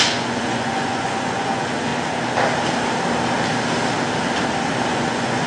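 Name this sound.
room tone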